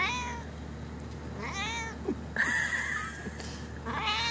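Calico kitten meowing about four times in quick, high-pitched calls, one of them a short held note in the middle.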